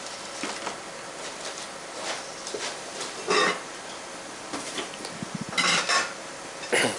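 Kitchen utensils and a metal bowl being handled on a counter: scattered light clinks and knocks, with louder clatters about three and a half, six and seven seconds in.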